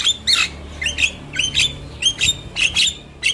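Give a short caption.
Young Javan myna singing in a long, rapid run of chattering notes, clicks and whistled glides, some sliding steeply downward.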